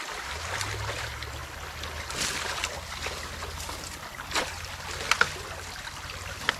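Creek water moving at a beaver dam being pulled apart, with a few short sharp clicks and knocks of sticks, over a steady low rumble that sets in about half a second in.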